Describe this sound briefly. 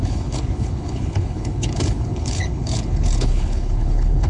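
Rapid clicking of a pickup truck's climate-control knobs being turned through their detents.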